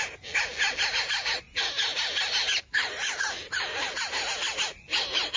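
Greater coucal nestlings begging: harsh, raspy calls in rapid runs, broken by several brief pauses.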